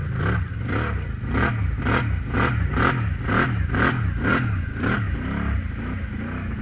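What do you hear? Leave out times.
ATV engine running and revving up and down as it drives through shallow water.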